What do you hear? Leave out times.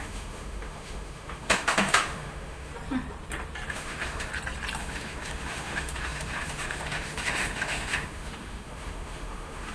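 Silicone whisk stirring milk and chocolate in a stainless steel pot, a faint liquid swishing with light taps of the whisk against the pot.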